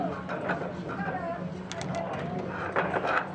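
Billiard balls clicking sharply against one another as they are gathered into a triangle rack, in clusters about one and a half seconds in and again near the end. Voices chatter in the background over a steady low hum.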